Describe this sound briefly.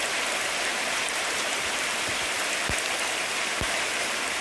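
Wet snow falling through a snowy conifer forest, a steady soft pattering hiss.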